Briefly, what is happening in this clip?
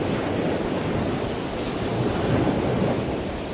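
Choppy sea splashing and rushing against the side of a boat, with wind buffeting the microphone; the noise rises and falls in irregular surges.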